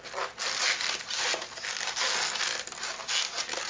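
Inflated latex 260 modelling balloon rubbing and squeaking in the hands in an irregular run as a bubble is twisted and locked into place.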